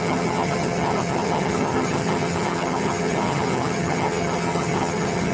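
Yamaha 3 hp two-stroke single-cylinder outboard motor running steadily at high revs, about 6000 rpm, with a steady tone.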